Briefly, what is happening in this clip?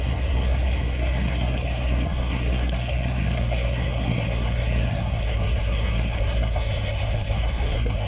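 Chevrolet C6 Corvette's LS3 V8 running through a Corsa X-pipe and NPP mufflers soon after a cold start, idling steadily.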